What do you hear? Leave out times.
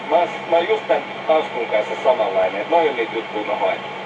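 Finnish talk from a radio in the room, continuous and thin-sounding, with no bass or treble.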